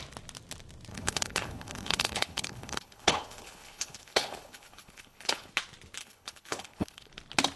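Spruce branches being handled and broken in snowy brush: rustling and crunching of boughs, then sharp cracks about once a second as branches snap.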